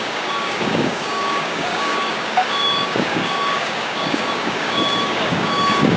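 Reversing alarm of a truck pulling a lowboy trailer, beeping steadily in an evenly spaced repeating pattern as the rig backs up.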